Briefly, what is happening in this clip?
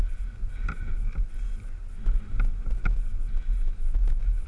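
Mountain bike rolling fast over a rough, rutted dirt track, with wind buffeting the microphone as a constant low rumble and frequent knocks and rattles from the bike over bumps.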